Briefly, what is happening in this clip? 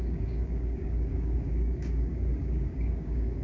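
A steady low rumble.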